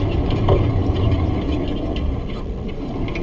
Punnetts Town, UK - Wire Fence in the Wind
Storm Barbara brought wet and windy weather to the north of the UK in particular. In the south it was less powerful and blew through on the evening of the 23rd December. First attempt at a contact mic recording using DIY piezo mic with Tascam DR-05 recorder.
Heathfield, UK, 23 December 2016, 19:00